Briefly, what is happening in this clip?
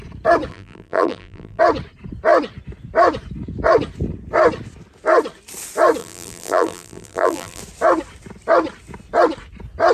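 German Shepherd doing a hold-and-bark at the helper in the blind.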